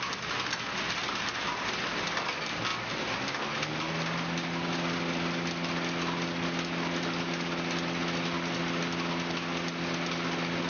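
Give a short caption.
Belt-driven thickness planer from about 1910 running up to speed.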